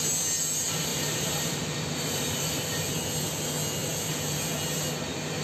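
TIG welding arc burning steadily on a steel pipe socket joint: a continuous hiss over a steady low hum.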